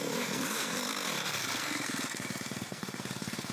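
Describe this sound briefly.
Dirt bike engine revving hard as it climbs a steep hill, its pitch rising and falling.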